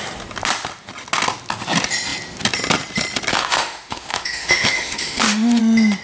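A plastic DVD case and its packaging being handled, giving a run of sharp clicks, snaps and rustles. A short low tone sounds about five and a half seconds in.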